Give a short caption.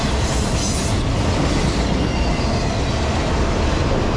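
Intermodal freight cars loaded with trailers and containers rolling past close by: a steady loud rumble of steel wheels on rail.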